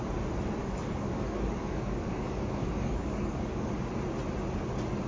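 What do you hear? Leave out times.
Steady cabin noise inside a Boeing 777-200ER airliner: engines and airflow making a constant low rush.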